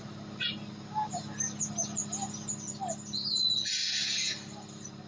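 Heavy engines running with a steady low drone, birds chirping over it, and a short loud hiss about four seconds in.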